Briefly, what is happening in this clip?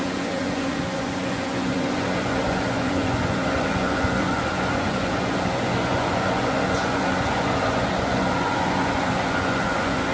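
CNC milling machine cutting Inconel with a coated carbide insert milling cutter under flood coolant: a steady machine hum with several held tones.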